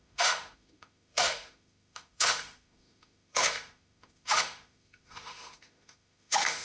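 Wooden match struck again and again along the striker of a matchbox: about seven short scrapes, roughly one a second, the match not yet lit.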